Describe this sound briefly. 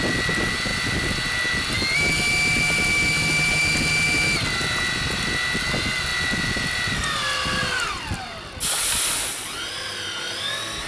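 Electric drive motor of a radio-controlled model fireboat whining under way.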